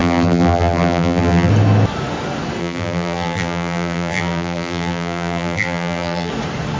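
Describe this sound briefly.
Hobby knife carving a small wooden tadpole model by hand, with a few faint sharp clicks as chips come off.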